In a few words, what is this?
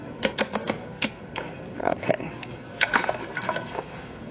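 kitchen utensils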